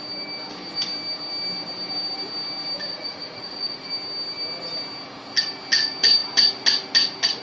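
Steady high-pitched whine of a running induction melting furnace. From about five and a half seconds in comes a quick run of sharp taps, about four a second.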